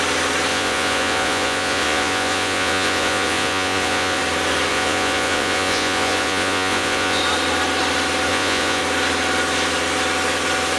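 Building-material lifting machine (a rope hoist) running steadily: a constant mechanical drone whose pitch does not change.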